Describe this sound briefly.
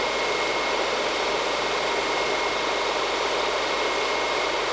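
Homemade 300-watt hot-air soldering gun blowing a steady rush of hot air onto a circuit board to melt the solder and free the parts, with a faint high tone that comes and goes.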